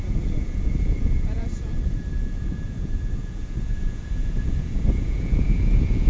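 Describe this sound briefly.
Wind rushing over an action camera's microphone in flight under a tandem paraglider, a loud steady low rumble.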